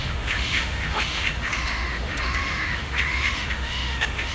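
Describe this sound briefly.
Ducks quacking on and off, with small birds chirping throughout, over a steady low rumble.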